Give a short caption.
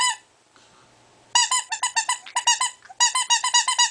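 Squeaky toy squeezed rapidly.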